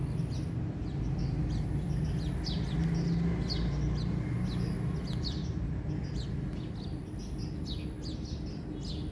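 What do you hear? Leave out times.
Outdoor ambience: birds chirping in short, scattered calls over a low rumble that swells and fades several times.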